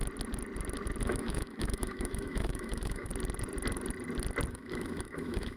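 Wind buffeting the microphone and road rumble from a handlebar-mounted camera on a moving bicycle, with frequent small knocks and rattles from riding over the pavement.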